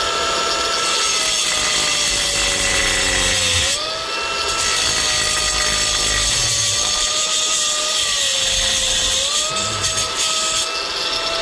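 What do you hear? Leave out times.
Cordless Ridgid angle grinder with a diamond blade cutting a notch in a thin veneer stacked-stone panel.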